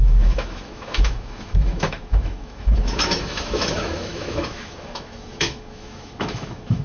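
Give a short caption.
Scattered knocks, bumps and light rustling of a person moving about a small room and handling things.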